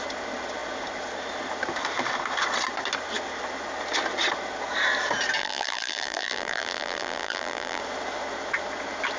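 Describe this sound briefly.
Irregular clicks and rattles inside a slowly moving vehicle's cabin, over a faint steady low hum from the vehicle.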